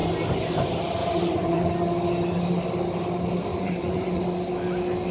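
Double-deck electric tram, London tram No. 1 'Bluebird', running away along its street track: a steady low hum, joined about a second in by a higher steady tone.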